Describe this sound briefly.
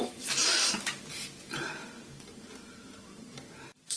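A couple kissing: soft, wet lip smacks and breaths come in short, scattered bursts.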